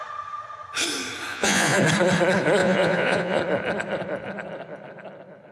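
A person's laughter breaks in suddenly about one and a half seconds in and slowly fades away.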